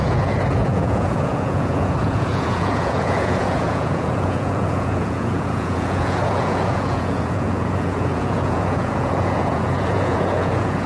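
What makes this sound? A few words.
background noise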